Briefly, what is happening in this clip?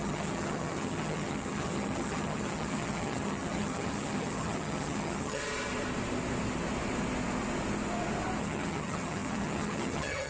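Heavy diesel truck engines running on the enclosed steel car deck of a ro-ro ferry as a heavily loaded truck drives slowly off the ship.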